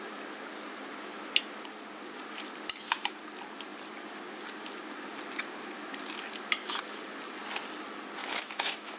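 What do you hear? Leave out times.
Chopsticks mixing raw chicken pieces in marinade in a ceramic bowl.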